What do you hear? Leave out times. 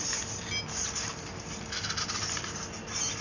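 Hobby servo motors of a 3D-printed quadruped robot dog whirring in short repeated bursts as it steps and turns its sensor head.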